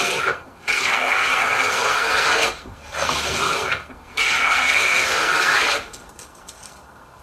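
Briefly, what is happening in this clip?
Long hand plane shaving the edge of a wooden board.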